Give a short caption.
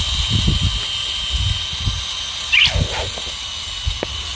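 Cordless drill spinning a paper card for spin painting, with a steady high whine, while wind buffets the microphone in low gusts.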